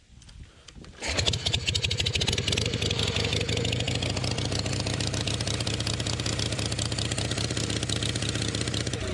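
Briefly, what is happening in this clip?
Harley-Davidson Shovelhead V-twin: a few knocks.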